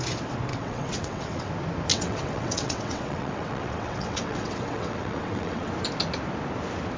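Two ferrets moving about on a bed sheet: scattered short clicks and scratches over a steady hiss. The sharpest click comes about two seconds in, with small clusters about three and six seconds in.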